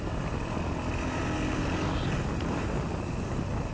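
Royal Enfield Hunter 350's single-cylinder engine running while the motorcycle is ridden along, under a loud, steady rush of wind noise on the microphone.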